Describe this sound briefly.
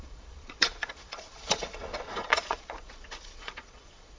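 Scattered sharp knocks and metallic clinks of a hand tool working a squared timber beam.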